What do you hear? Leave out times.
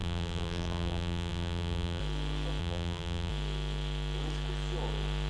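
Steady electrical mains hum on the meeting-room microphone and sound system, a low buzz with higher overtones.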